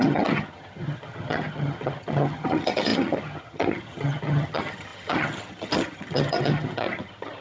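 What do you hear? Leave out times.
Irregular metallic clicks and clanks from a tractor-trolley hitch being worked by hand, like a ratchet mechanism, over a faint low pulsing.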